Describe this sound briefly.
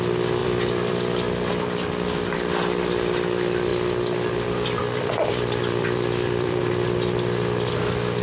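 Aquarium filter running: a steady electric motor hum with water trickling and splashing in the tank.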